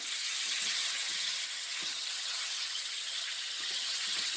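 Chopped jackfruit frying in oil in a wok, sizzling steadily, with short scrapes of a metal ladle stirring against the pan.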